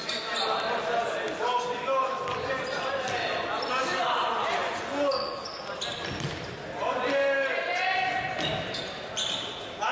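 Futsal ball being kicked and bouncing on a wooden sports-hall floor in a large hall, with players' voices calling out across the court, loudest about seven to eight seconds in.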